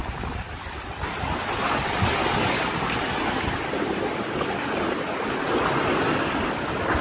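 Wind buffeting the microphone over the wash of sea waves, the wind noise growing louder about a second in and then holding steady.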